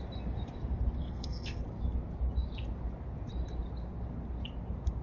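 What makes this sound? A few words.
songbird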